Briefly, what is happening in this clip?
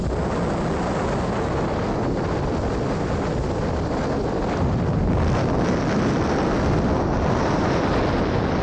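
Wind rushing over the microphone, with engine and road noise, from a vehicle riding along a road.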